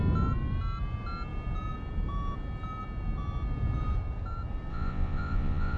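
Paragliding variometer beeping: short beeps that hop up and down in pitch, together with a steady held tone that slowly rises in pitch, over wind rushing on the microphone in flight.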